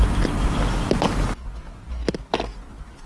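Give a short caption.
Baseball short hops.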